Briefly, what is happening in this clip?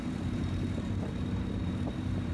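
Motorboat engine running steadily at cruising speed, heard from on board as a loud, even drone with a faint high whine over it.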